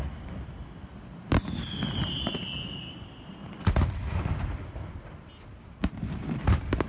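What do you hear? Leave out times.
Aerial fireworks shells bursting in rapid salvos.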